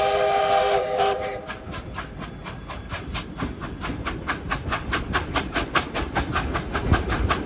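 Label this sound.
steam whistle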